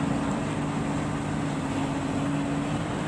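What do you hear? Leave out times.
Heavy diesel engine running steadily.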